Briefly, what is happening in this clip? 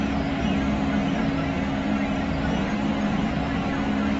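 CoreXY 3D printer running a print: the stepper motors whine and hum under the running hot-end fans.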